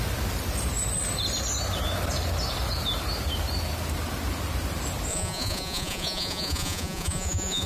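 Light rain falling on the canal and the leaves overhead: a steady faint hiss. Small birds chirp now and then above it, several short high calls.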